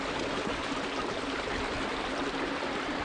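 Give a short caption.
Small freshwater creek tumbling over a rocky cascade.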